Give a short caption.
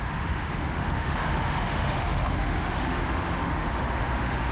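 Street traffic: a steady rumble and hiss of passing vehicles.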